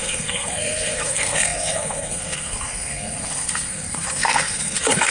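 Water sloshing and splashing as a seine net is drawn through a pond and a man swims alongside it, with a few short, sharper splashes about four to five seconds in.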